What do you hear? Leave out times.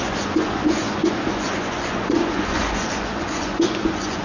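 Marker pen writing on a whiteboard: faint, irregular taps and short strokes as the letters are drawn, with brief pauses between them.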